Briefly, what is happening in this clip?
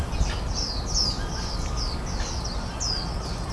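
Many small birds chirping continuously, quick high chirps overlapping one another, over a steady low background rumble.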